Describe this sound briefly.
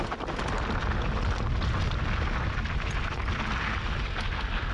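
Mountain bike descending a rocky trail: wind rumbling on the camera microphone, tyres crunching over loose rock and gravel, and the bike rattling with constant small knocks.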